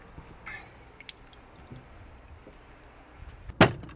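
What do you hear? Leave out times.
Hollow wooden knocks as sawn log sections are set into a wooden barrel planter.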